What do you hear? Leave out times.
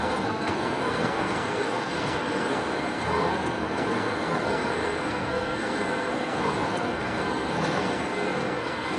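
Dough sheeting line of an automatic croissant production line running: a steady mechanical noise from the rollers and conveyor, with a thin, steady high whine.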